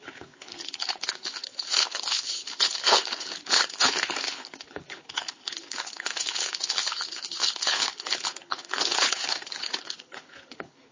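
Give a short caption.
Foil wrappers of Topps Chrome baseball card packs crinkling and tearing as they are ripped open and handled, an irregular crackle that swells and fades again and again.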